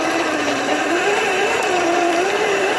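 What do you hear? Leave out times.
Electric motor and gear drive of a 1/10-scale RC crawler truck whining, its pitch rising and falling continuously as the throttle is worked on the climb.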